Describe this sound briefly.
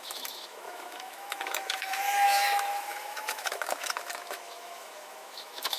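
Scattered light metallic clicks and clinks of hand tools and brake hardware being handled.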